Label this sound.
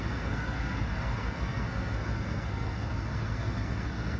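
engine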